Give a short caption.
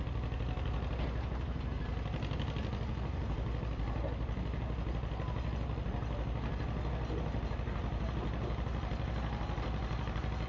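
Antique pulling tractor's engine idling steadily while hooked to the weight-transfer sled, with no revving.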